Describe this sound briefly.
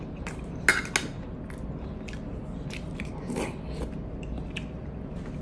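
Close-up eating sounds: chewing and biting with scattered sharp wet clicks and smacks, a few of them loud, over a steady low hum.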